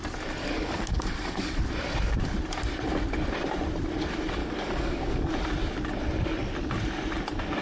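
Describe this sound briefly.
Mountain bike ridden along a forest trail: steady rolling noise from the tyres and the bike.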